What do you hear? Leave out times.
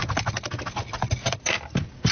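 A cleaver scraping the skin off long green gourds and cutting through them on a wooden chopping board, in rapid runs of scraping strokes with short pauses.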